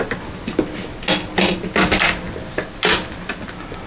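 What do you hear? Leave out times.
Ruger BX-25 25-round plastic magazine clicking and knocking against the Ruger American rimfire rifle's magazine well as it is worked into place: a string of irregular sharp clicks and knocks.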